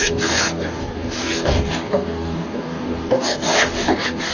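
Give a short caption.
Hand scrubbing of a wooden drawer with a wet sponge.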